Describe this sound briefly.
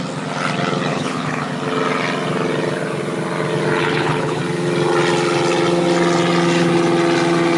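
Propellers of a Parrot ANAFI quadcopter, stripped to under 250 grams and running Betaflight, humming in flight.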